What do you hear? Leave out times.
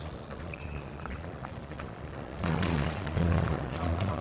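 Futsal play in a sports hall: a ball being kicked and thudding on the wooden floor, with short sneaker squeaks.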